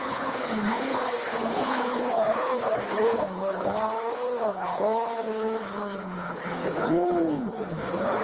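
Renault Clio R3 rally car's 2.0-litre four-cylinder engine revving hard. The pitch climbs and drops again and again as it changes gear and lifts through the bends.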